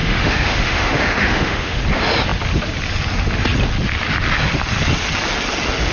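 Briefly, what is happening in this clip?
Wind buffeting a helmet- or bar-mounted camera's microphone over the rumble and rattle of a mountain bike rolling down a dry dirt trail, with a few brief louder scrapes of the tyres.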